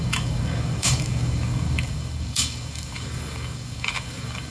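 Flush cutters snipping the wire leads of through-hole capacitors on a circuit board: a few sharp snaps, the two loudest about one second and two seconds in, with fainter clicks between.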